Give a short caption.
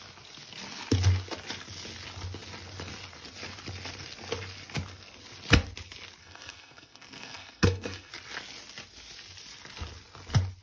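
Gloved hands kneading and squeezing a damp paste of recycled powder and water in a bowl: soft crumbly crunching and squishing, with irregular dull thumps and sharp clicks as the hands press the mass against the bowl.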